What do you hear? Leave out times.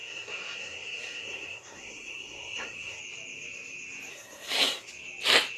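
A cricket trilling steadily on one high note.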